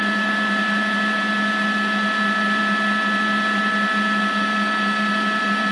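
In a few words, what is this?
hum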